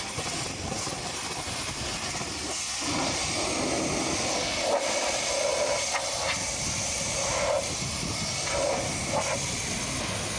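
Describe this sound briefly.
High-pressure water jet spraying a muddy truck.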